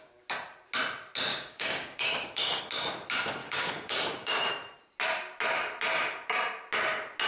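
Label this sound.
lathe, hammer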